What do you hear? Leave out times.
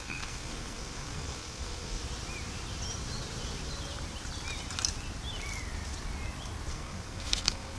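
Outdoor ambience of scattered small-bird chirps, short calls that rise and fall in pitch, over a steady low rumble.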